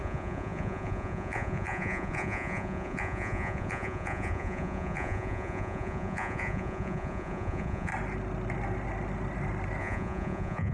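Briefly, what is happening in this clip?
A metal spatula clicking and scraping against a stainless steel cake turntable while spreading buttercream: scattered light clicks in a few clusters.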